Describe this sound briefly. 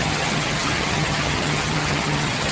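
Heavy rain pouring onto an asphalt car park and parked cars, a dense, steady hiss of splashing drops.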